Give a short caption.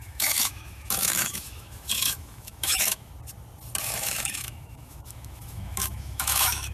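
Steel mason's trowel scraping and spreading wet mortar against red bricks, in short, irregular strokes.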